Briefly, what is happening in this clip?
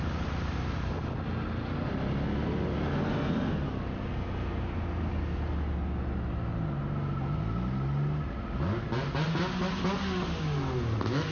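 Can-Am Renegade 1000 ATV's V-twin engine running under way.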